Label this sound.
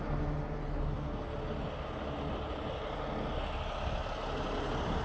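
truck engine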